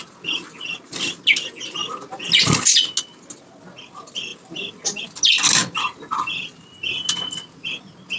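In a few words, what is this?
budgerigar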